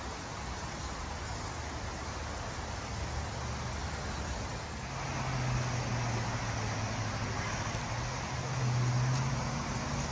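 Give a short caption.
Steady rumble of road traffic.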